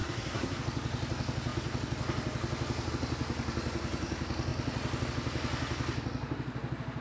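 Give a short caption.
Homemade circular saw running steadily on its motor while its blade rips lengthwise through firewood logs. A harsh cutting noise comes in over the machine's even drone in several long stretches as each log is pushed through.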